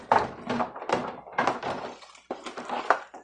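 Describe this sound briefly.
Dishes being hand-washed in a stainless steel sink of soapy water.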